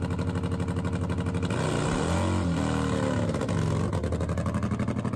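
Nitro-burning 134-cubic-inch injected V-twin of a Nitro Funny Bike drag motorcycle, running with rapid, even firing pulses. About two seconds in it revs up and back down as the rear tyre spins in a burnout, then settles back to its steady run.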